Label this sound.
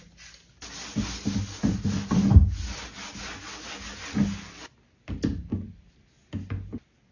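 scrubbing sponge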